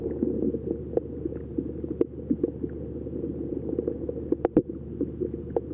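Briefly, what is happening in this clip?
Underwater ambience through a waterproof camera housing: a steady muffled rumble of water noise, with many scattered sharp clicks and crackles throughout.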